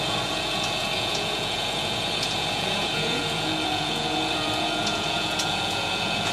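Sailboat's engine running steadily under way, a constant drone with wind and sea noise over it.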